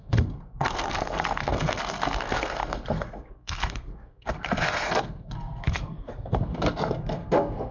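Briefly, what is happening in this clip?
Plastic shrink wrap crinkling and tearing as a sealed box of trading cards is opened.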